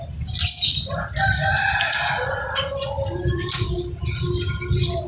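A rooster crowing: one long drawn-out call that drops in pitch, then trails off into a lower held note with breaks. A short rustle comes about a second in, and a sharp click near the middle.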